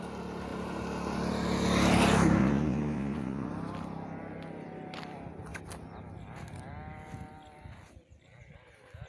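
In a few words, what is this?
motorcycle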